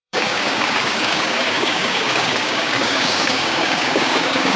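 Steady outdoor background noise, an even hiss-like rush, with a few faint ticks; it cuts in after a brief dropout at the start.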